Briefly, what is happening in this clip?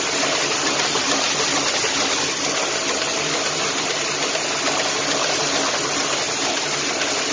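Printing press with a Stenz Ecofeed envelope feeder running continuously on C6 window envelopes, a steady mechanical whir and hiss. Its speed is being raised from about 6,700 to 8,100 envelopes an hour.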